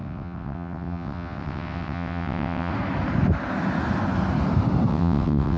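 Jet airliner on approach, its engine noise a broad rush that grows steadily louder as it nears. Two brief low thumps of wind on the microphone come about halfway through and again later.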